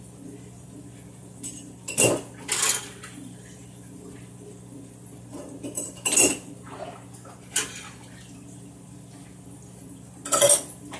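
Several short, sharp clinks and clatters, like dishes and cutlery being handled, spread apart over a faint steady low hum; the loudest comes a little past the middle.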